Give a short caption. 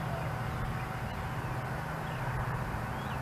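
Strong wind buffeting the microphone in a steady low rumble.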